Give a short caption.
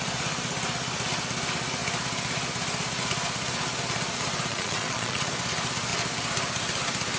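Rice-husk grinding machine driven by a 6.5 hp petrol engine, running steadily under load while rice husk is milled into fine bran. Its steady engine hum sits under a dense, even grinding noise.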